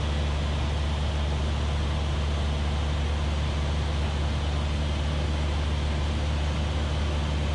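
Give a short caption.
Cessna 172S's four-cylinder Lycoming engine and propeller, a steady drone heard inside the cabin.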